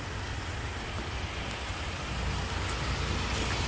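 Steady low rumble of nearby road traffic.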